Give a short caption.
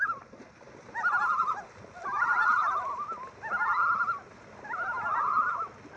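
A group of common loons calling over one another almost without pause: a long run of short, wavering calls that overlap, during the loons' group water-dance display.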